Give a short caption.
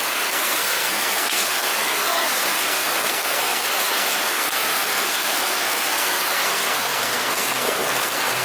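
Steady hiss of rain falling, with a few sharp single pops from the burning wood campfire.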